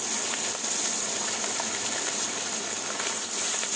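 Pabda fish sizzling as they shallow-fry in hot mustard oil in a kadai: a steady hiss with small crackles.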